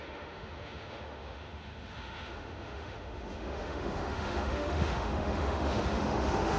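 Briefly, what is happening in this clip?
Jet engines of a Batik Air Airbus A320-214 (CFM56) on its landing rollout.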